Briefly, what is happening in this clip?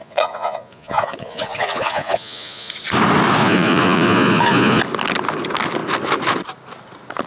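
A canister camping gas stove being fitted and handled.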